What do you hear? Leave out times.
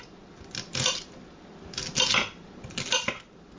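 Chef's knife chopping celery on a cutting board.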